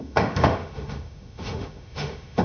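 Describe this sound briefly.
Irregular clicks and knocks of parts being handled as a bash-bar standoff is fitted into a car's front bumper and tightened with a ratchet wrench.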